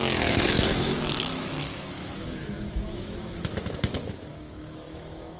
Soundscapes > Other
Wildcards Drag Race 2025 AUDIX D6, DPA 4055 Kick-Drum Microphone Portable audio recorder: Sound Devices MixPre-6 II This particular clip was made using two bass durm microphones to record the drag race.
AUDIX, DPA, Drag, Kiltsi, Race, Wildcards